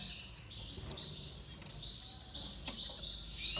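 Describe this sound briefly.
Small caged finches chirping and twittering.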